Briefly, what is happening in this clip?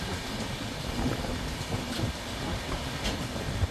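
A sleeper-class passenger train coach running along the track: a steady rumble of wheels on rail, with a few sharp clicks as the wheels pass over rail joints.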